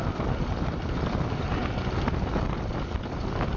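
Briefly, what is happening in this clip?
Wind rushing over a GoPro Hero3+ microphone as a track bike is ridden at race speed around a velodrome. It makes a loud, steady rushing noise.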